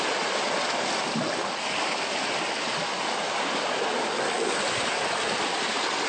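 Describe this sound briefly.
Small sea waves washing and lapping against shoreline rocks: a steady wash of water with occasional sharper splashes.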